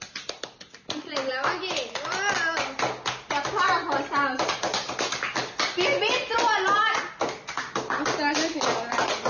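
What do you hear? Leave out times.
A girl's drawn-out excited exclaim, a moment of quiet.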